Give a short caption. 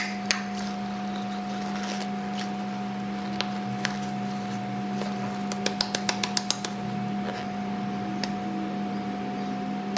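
A steady low hum throughout, with clusters of quick sharp clicks and taps from a squeeze bottle of mayonnaise being handled and squeezed over a ceramic bowl.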